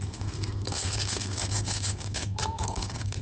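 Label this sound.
foil wrapper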